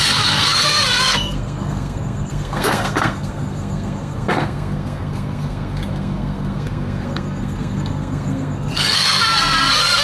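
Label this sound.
cordless drill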